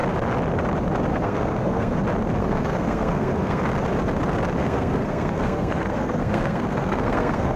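Steady wind rushing over the microphone of a moving motorbike, blended with engine and road noise from the ride.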